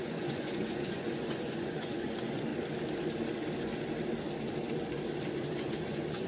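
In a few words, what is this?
motor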